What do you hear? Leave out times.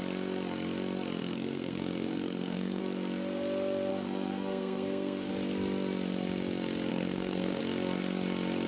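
Honda walk-behind lawn mower's single-cylinder four-stroke engine running at a steady pitch while cutting overgrown grass.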